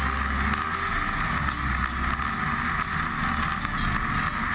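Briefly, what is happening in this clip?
Snowmobile engine running steadily as the sled travels along the trail, heard from a camera mounted on its hood.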